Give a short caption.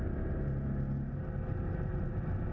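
Sidecar motorcycle engine running steadily at road speed, its pitch drifting slightly with the throttle.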